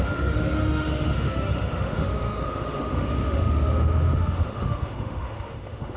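Crossfire 250 motorcycle engine running while riding along a street, with a strong low rumble and a steady high whine. Both ease off and the sound drops about four seconds in.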